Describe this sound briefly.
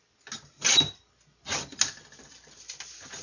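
Paper sheets rustling and being shuffled by hand, in irregular spells with a few sharper knocks.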